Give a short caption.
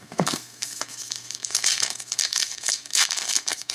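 Crinkling and tearing of a 2011 Topps Allen & Ginter's baseball card pack wrapper as the pack is ripped open.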